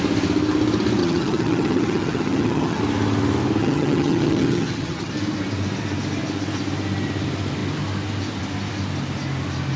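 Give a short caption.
A motor engine running steadily.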